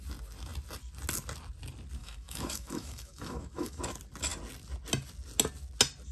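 Plastic cling film crinkling and tearing as an onigirazu (nori-wrapped rice sandwich), left wrapped in its film, is cut through with a blade. The sound is a run of irregular crackles, with the sharpest snaps near the end.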